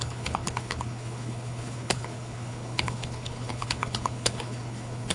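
Computer keyboard being typed on: faint, irregular key clicks over a low steady hum.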